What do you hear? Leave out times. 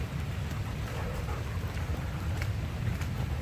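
Steady rain falling on forest leaves, with scattered drops ticking close by.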